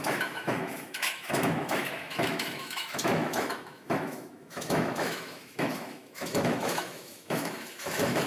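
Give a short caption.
Sheet-metal stamping presses running.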